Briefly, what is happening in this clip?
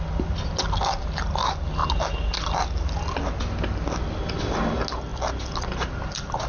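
Close-miked biting and chewing of a fried pakoda fritter, with scattered crunches and wet mouth clicks.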